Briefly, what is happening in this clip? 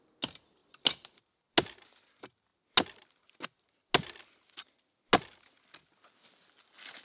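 Small axe chopping into a thin standing conifer trunk.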